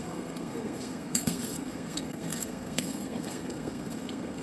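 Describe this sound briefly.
A spoon clinking and scraping against a stainless steel plate while scooping pasta, in faint scattered clicks.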